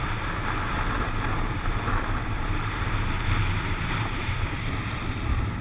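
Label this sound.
snowboard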